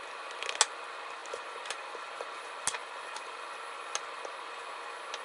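Scattered light clicks and taps of a wooden rolling pin and hands working bread dough on a silicone baking mat, about one a second, over a steady faint hiss.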